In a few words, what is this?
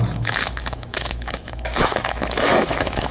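card pack wrapper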